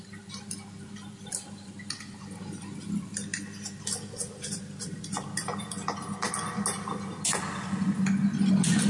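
Small plastic clicks and wire rattles as a wall switch or socket mechanism is handled and its wires fitted, the clicks coming more often and louder near the end, over a faint steady low hum.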